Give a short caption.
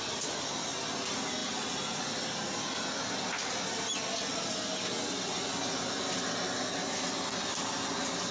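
Steady hissing background noise, with a few faint clicks and taps.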